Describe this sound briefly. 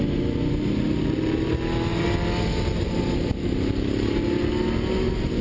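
Motorcycle engine heard from on the bike, with a steady rush of wind on the microphone.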